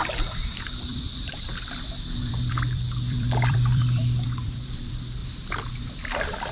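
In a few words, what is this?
kayak paddle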